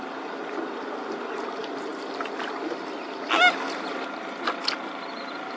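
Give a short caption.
A flock of greater flamingos gabbling steadily, with a few louder honks now and then.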